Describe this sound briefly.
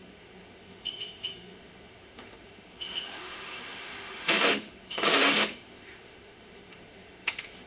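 Cordless drill/driver working screws in a car door.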